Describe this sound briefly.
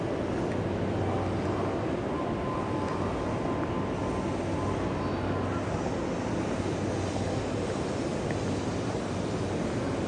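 Steady street ambience at a busy railway station, with crowd noise and passing voices and a train running on the station's tracks.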